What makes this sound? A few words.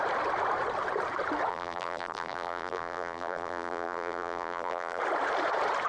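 water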